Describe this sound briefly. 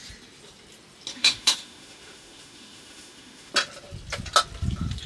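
Dishes and eating utensils clinking during a meal.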